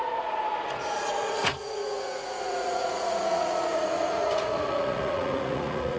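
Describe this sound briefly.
A Mirage 5BR's turbojet engine winding down, its whine falling slowly and steadily in pitch.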